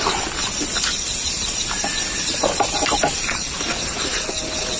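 Close-up mouth sounds of someone eating pork trotter and rice by hand: wet chewing and lip smacks, with a cluster of sharp clicks near the middle. Under them runs a steady high-pitched insect drone of crickets or cicadas.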